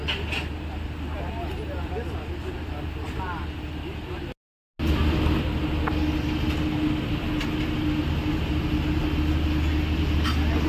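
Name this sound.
engine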